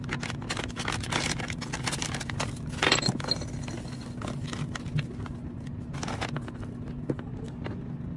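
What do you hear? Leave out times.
Candy and glass jars being handled: repeated clicks and clinks of pieces and lids against glass, with several stretches of plastic candy bags crinkling, over a steady low hum.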